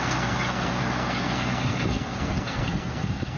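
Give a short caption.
Sonalika 90 HP four-wheel-drive tractor's diesel engine working under load as it pulls a plastic-mulch layer through the soil, a low steady engine hum under a broad rushing noise with scattered small rattles.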